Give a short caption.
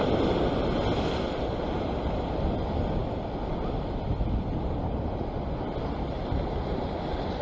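Waves washing against sea rocks, with wind buffeting the microphone.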